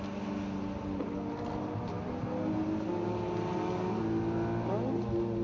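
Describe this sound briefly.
E36 BMW M3's inline-six engine heard from inside the cabin, revving up and easing off again and again through the bends.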